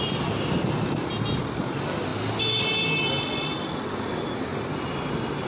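Road traffic running in a jam, a steady low rumble of engines, with a car horn sounding for under a second about two and a half seconds in and briefer, fainter toots earlier.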